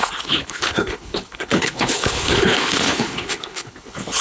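Irregular clicks, knocks and rustling of handling and movement in a small room.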